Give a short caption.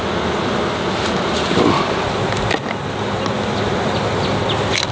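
A honey bee colony buzzing steadily around its opened hive boxes. Scattered wooden knocks and clicks come from hive frames being lifted and pried apart with a hive tool.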